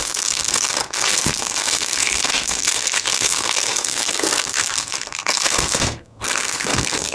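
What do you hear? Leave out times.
Clear plastic packaging crinkling as it is handled and unwrapped from a rolled diamond painting canvas: a dense, continuous crackle with a few brief pauses.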